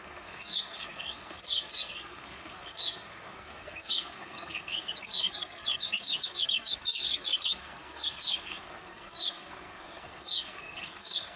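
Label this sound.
white-eye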